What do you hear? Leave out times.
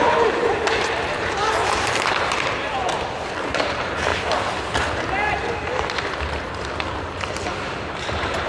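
Ice hockey play heard from rinkside: sharp clacks of sticks striking the puck and each other, and knocks against the boards, with players shouting calls across the ice.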